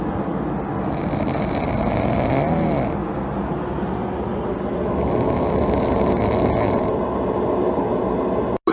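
Sleeping puppy snoring loudly, a long rasping breath about every four seconds, cut off abruptly near the end.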